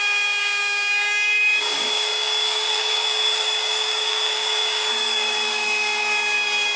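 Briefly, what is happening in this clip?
Bosch Colt trim router running at high speed on a CNC Mogul, its two-flute bit cutting through bamboo board. It makes a steady high whine over a cutting hiss.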